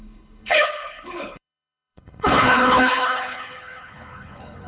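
Air horn blasts: a short loud one about half a second in, then a longer one about two seconds in that dies away over a couple of seconds. A brief noisy burst comes just before the end.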